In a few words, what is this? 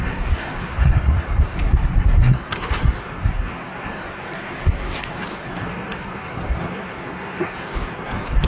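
wind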